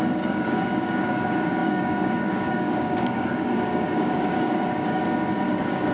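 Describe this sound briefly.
Rolls-Royce engines of a Boeing 767-300ER powering up to takeoff thrust, heard from inside the cabin.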